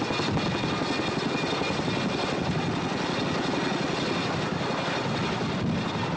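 CH-47 Chinook tandem-rotor helicopter hovering low overhead with a sling load: rapid rotor blade chop over a steady rush of rotor wash and turbine noise, easing off slightly near the end.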